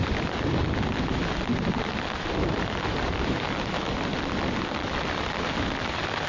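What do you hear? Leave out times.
Steady heavy rain falling and pattering on surfaces, full of close drop hits.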